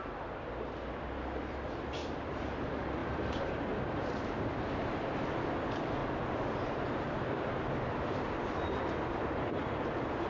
Soundscapes > Urban
Old recording, made probably with phone, during my 2015 January work commute. Part 5: Footsteps on platform You can hear traffic from a street nearby, PA and some distinctive footsteps.